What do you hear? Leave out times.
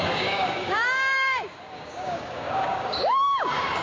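Basketball game sounds in a large gym: the ball bouncing on the hardwood court and voices calling out across the hall.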